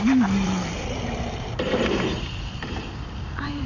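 Mountain bike riding down a dirt singletrack: tyre and trail noise that grows rougher about two seconds in, with two short murmured voice sounds, one just after the start and one near the end.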